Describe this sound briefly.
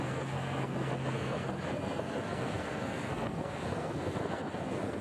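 Steady, loud wind buffeting the microphone over the rush of road and traffic noise from a vehicle moving at speed along a highway.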